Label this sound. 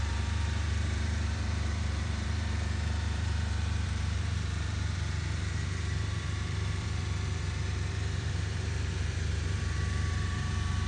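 truck engine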